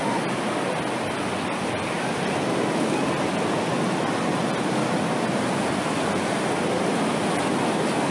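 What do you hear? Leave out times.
Ocean surf breaking and washing up the beach: a steady rush of waves.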